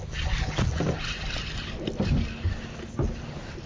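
Several dull knocks and thumps from movement aboard a bass boat, over a low steady rumble; the loudest knock comes about halfway through.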